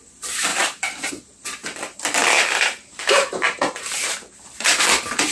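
A latex modelling balloon rubbing and squeaking against the fingers in several short spells as its neck is knotted off after inflation.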